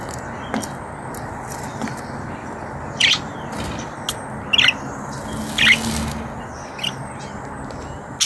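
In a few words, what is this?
budgerigar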